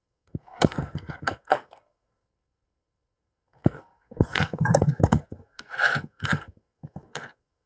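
Computer keyboard typing: quick, irregular key clicks in two spells, about half a second in and again from about three and a half seconds in. Between the spells the sound cuts to dead silence, as a video-call connection does.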